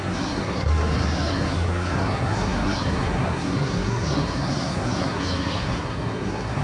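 Small birds chirping in short, repeated calls over a steady low hum of outdoor background noise.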